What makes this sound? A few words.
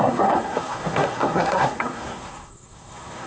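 speed square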